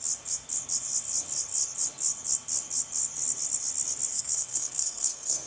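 Black redstart nestlings begging: very high-pitched calls repeated rapidly, about six a second, stopping shortly before the end. They are begging for food while a parent is at the nest.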